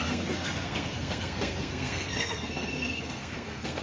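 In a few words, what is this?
passenger train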